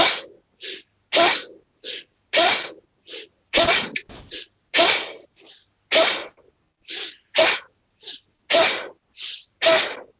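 A person doing a yogic breathing exercise: sharp, forceful exhalations, about one a second, each followed by a softer, shorter intake of breath, in an even rhythm.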